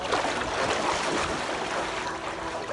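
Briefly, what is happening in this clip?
Swimmers kicking and stroking through the water of an above-ground pool: steady splashing and churning water.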